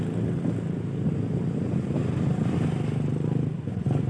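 Small motorcycle engine running steadily at low revs, a low, pulsing hum that dips briefly near the end.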